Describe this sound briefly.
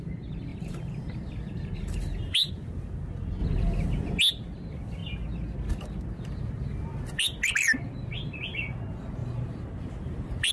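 Red-whiskered bulbul singing.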